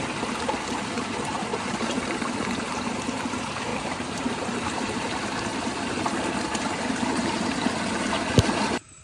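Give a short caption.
Shallow mountain spring water trickling over stones in a steady flow.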